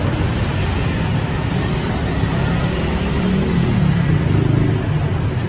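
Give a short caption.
Wind buffeting the microphone in a steady low rumble, over the hum of street traffic.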